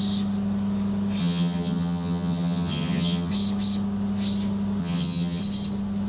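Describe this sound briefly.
Opal-grinding machine's electric motor humming steadily, with a dozen or so short, irregular bursts of gritty hiss as the opal is pressed against the water-fed grinding wheel.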